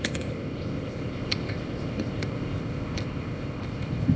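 Four short, sharp clicks about a second apart over a steady low background hum.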